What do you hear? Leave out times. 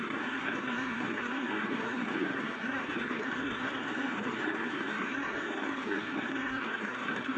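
Steady, even rushing noise of storm wind and driving rain, with no single gust or impact standing out.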